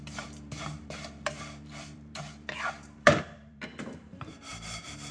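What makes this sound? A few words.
spatula stirring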